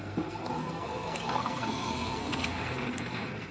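Diesel engine of a JCB 3DX backhoe loader running steadily with a low hum while the loader carries a load on its front bucket.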